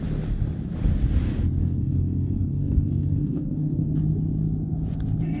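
Low, steady engine drone with an even hum, the sound of a motor running at constant speed.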